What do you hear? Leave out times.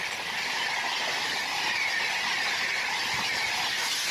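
WAP-7 electric locomotive's horn sounding three long blasts as the express approaches at speed, the third dropping in pitch as the locomotive passes.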